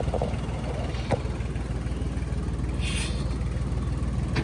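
Farm tractor's diesel engine idling steadily, with a sharp click about a second in and a brief hiss about three seconds in.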